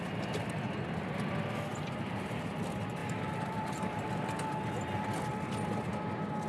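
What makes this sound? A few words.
vehicle horn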